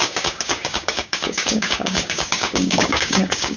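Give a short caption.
A deck of cards being shuffled by hand: a fast, uneven stream of soft card clicks and slaps.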